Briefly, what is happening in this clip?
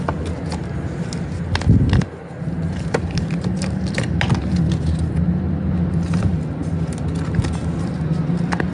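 Plastic photocard sleeves and the clear pages of a collect book being handled: scattered small clicks and crinkles over a steady low hum.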